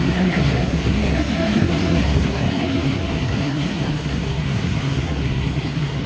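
CC202 diesel locomotives rumbling as the last of them passes, giving way after a couple of seconds to the steady rumble of coal hopper wagons rolling by on the rails.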